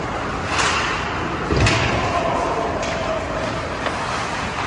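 Ice hockey play in an arena: skates scraping on the ice under an echoing hall noise, with sharp clacks of stick and puck about a second in and again near two seconds, the second with a low thud.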